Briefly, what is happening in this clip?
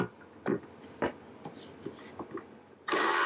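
A few sharp clicks.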